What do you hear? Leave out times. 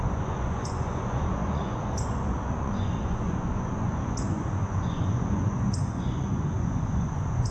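Insect chorus in woodland: a steady high-pitched insect drone, with many short falling chirps repeating over it and a low rumble beneath.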